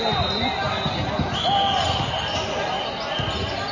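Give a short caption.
Basketball game noise in an echoing gym: a ball bouncing on the hardwood court and sneakers squeaking, with spectators and players calling out throughout.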